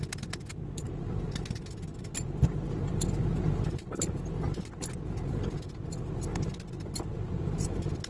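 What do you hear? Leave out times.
Copper rotor bars being pulled from the slots of a large three-phase electric motor's rotor with locking pliers: irregular metallic clinks and scrapes as the bars are gripped, worked loose and knocked against the steel core and one another, over a steady low hum.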